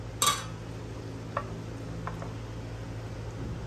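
A steel soup ladle clinks sharply against a stainless-steel pot as it is set back in, followed by a few lighter clicks of chopsticks against a ceramic rice bowl, over a steady low hum.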